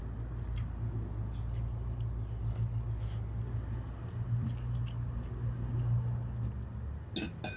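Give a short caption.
Eating: chewing and small clicks of food and tableware over a steady low hum.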